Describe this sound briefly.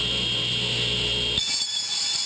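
Steady high whine of a running shop machine.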